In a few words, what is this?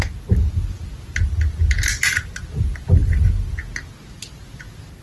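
LEGO bricks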